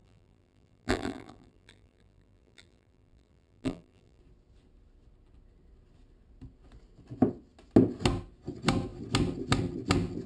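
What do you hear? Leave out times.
White plastic pipe pieces, elbow fittings and hammock fabric handled on a wooden workbench while a cat-perch frame is assembled: scattered knocks and clacks.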